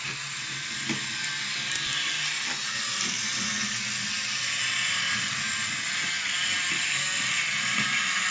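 Tiny electric drive motor and gearing of a model bus whirring steadily as it drives along the track, with a few light clicks.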